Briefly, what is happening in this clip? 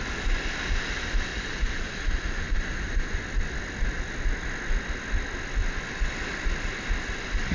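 Wind buffeting the camera microphone in irregular low thumps over the steady hiss of surf washing up the beach.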